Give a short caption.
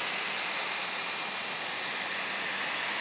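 Boeing 757's twin jet engines running as the airliner rolls along the runway after landing, growing steadily louder as it nears.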